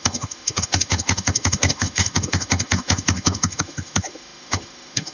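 Computer keyboard keys tapped in a fast run, about seven presses a second for some four seconds, then a few slower taps near the end: repeated arrow-key presses nudging selected controls across a report layout.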